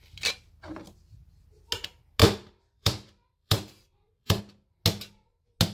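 Knife blade scraped again and again across a curved tempered-glass screen protector for a Samsung Galaxy S8: about eight short, sharp strokes, roughly three every two seconds.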